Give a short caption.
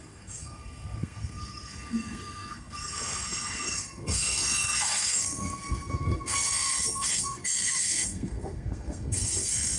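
Freight cars of a long manifest train rolling past close by.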